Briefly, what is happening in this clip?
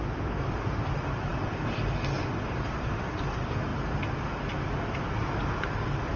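Steady low background rumble, with a few light clicks of a spoon and chopsticks against a ceramic soup bowl.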